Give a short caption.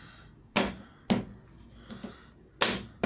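Five sharp wooden knocks at irregular gaps as a hand handles the beech front frame on the plywood wardrobe carcass, with faint rustling between them.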